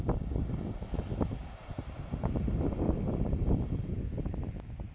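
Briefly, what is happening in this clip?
Wind buffeting the microphone.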